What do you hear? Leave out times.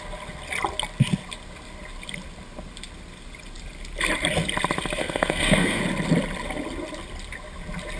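Muffled underwater ambience heard through a camera housing: a low, continuous water rumble with scattered short clicks and knocks.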